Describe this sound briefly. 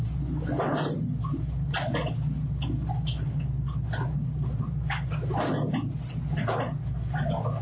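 A machine running with a steady low hum.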